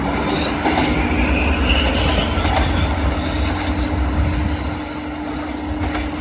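JNR Class DE10 diesel-hydraulic locomotive running light as it moves away, its engine giving a steady drone with a held low tone. A few wheel clicks over rail joints come through.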